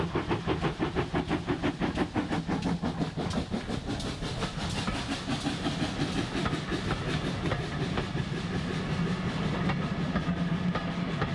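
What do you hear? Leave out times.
Steam train passing at speed.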